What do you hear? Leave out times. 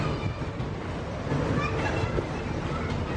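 Fairground waltzer ride running at speed: a continuous heavy rumble and clatter of the spinning cars on the rolling platform.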